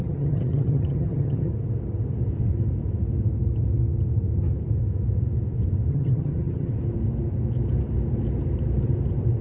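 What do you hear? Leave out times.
Steady road noise of a vehicle cruising on a highway, heard from inside the cab: a low rumble of engine and tyres with a steady hum.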